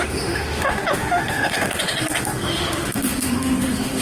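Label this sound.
parakeet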